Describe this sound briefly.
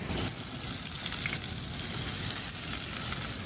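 Chopped spring onions sizzling as they flash-fry in hot oil in a pan on a portable gas stove: a steady frying hiss.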